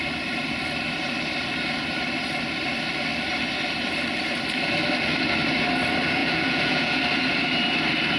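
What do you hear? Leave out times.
LDH1250 diesel-hydraulic shunting locomotive's diesel engine running steadily as the locomotive moves.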